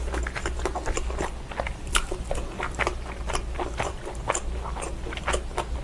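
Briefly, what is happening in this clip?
Close-miked chewing of a thin-crust cheese and steak pizza: a continuous run of small crisp crackles and crunches as mouthfuls of crust are chewed, over a steady low hum.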